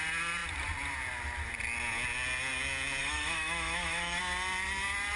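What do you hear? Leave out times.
Onboard sound of a racing kart's engine at full throttle, its pitch climbing steadily along the straights and falling off sharply under braking for the corners, again and again over the lap. A steady low rumble runs underneath.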